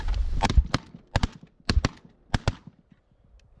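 A volley of about eight shotgun shots from several double-barrelled shotguns, mostly in quick pairs, over about two seconds, after a second of rustling movement.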